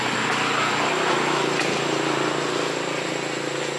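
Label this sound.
ambience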